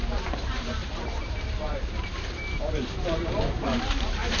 refrath, markplatz, wochenmarkt, gemüsestand
morgens am markt - gemueseverkäufer und kunden, papiertüten und kleingeld
soundmap nrw
social ambiences - topographic field recordings